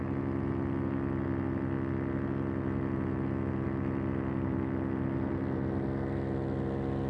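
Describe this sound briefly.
Paramotor engine and propeller running steadily in flight.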